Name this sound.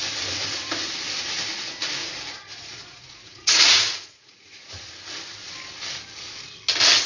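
plastic bag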